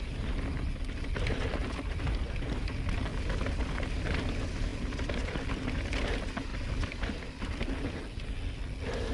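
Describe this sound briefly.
Nukeproof Mega 290 enduro mountain bike descending a rough downhill trail: a continuous low rumble of wind and tyres, with constant rattles and knocks from the bike over rocks and roots.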